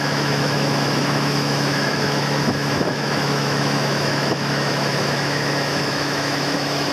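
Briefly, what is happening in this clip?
Motorboat engine running steadily at speed over the hiss of wind on the microphone and the wake.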